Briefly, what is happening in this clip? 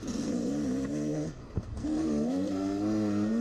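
Yamaha 250 two-stroke dirt bike engine revving hard, its pitch climbing and falling again and again as the throttle is opened and shut through the gears. It cuts off briefly several times, with some clattering from the bike.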